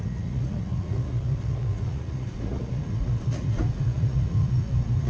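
Steady low mechanical hum that pulses a little louder in the second half, with a few light knocks.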